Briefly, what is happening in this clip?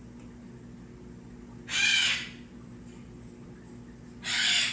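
Steady low electrical hum of a reef aquarium's pumps and equipment.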